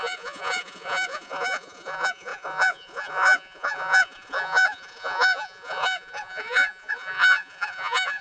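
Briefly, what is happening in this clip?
Geese honking.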